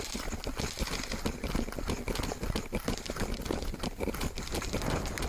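Running footsteps on dry, stony dirt: a quick, uneven run of crunching footfalls.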